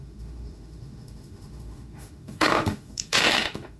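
Two six-sided dice tossed onto a hard tabletop, clattering in two short bursts near the end.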